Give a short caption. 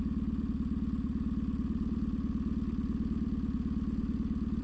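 Triumph Thruxton parallel-twin motorcycle engine heard from the rider's seat, running steadily at a low even pitch for the first two-thirds.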